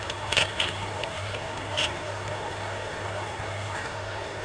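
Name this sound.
metal parts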